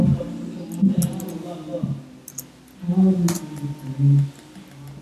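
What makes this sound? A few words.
keyboard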